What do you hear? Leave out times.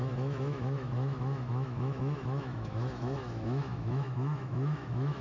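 Snowmobile engine running as the sled rides along.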